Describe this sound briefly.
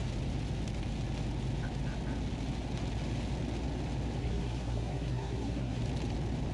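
Rain falling on a car's roof and windshield, heard from inside the cabin, over a steady low rumble of the engine and tyres on the wet road.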